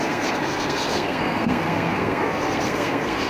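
Marker pen writing on a whiteboard: faint scratchy strokes over a quiet room, with one short low blip about one and a half seconds in.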